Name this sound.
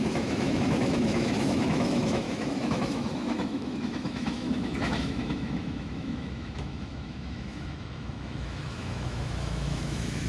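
train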